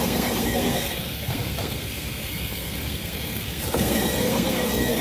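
Wood-Mizer EA3000 edger running, its ribbed infeed press rolls pulling boards through. The sound swells suddenly twice, for about a second and a half each time, as a board passes through the rolls.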